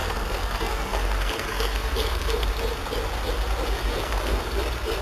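LGB garden-scale electric model train running along its track, with a regular pulsing about two or three times a second over a steady hiss and low rumble.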